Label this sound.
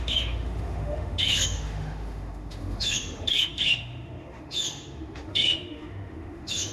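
budgerigar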